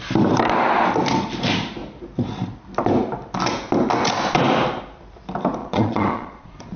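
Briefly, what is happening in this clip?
Bench-dog lever clamps clicking and knocking as they are set into the workbench holes and tightened on pine pieces, for most of the stretch.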